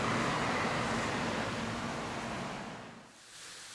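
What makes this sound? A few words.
train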